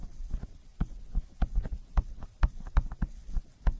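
A stylus writing on a tablet screen: a string of irregular taps and knocks, several a second, as the pen strikes the surface.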